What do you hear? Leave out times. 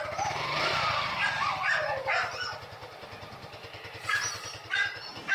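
A dog barking in short sharp bursts and howling in long cries that rise and fall, over the low steady running of a motorcycle engine.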